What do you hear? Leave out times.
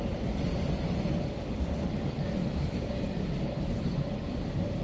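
Container freight train rolling through the station.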